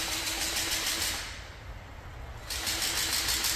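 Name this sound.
grease gun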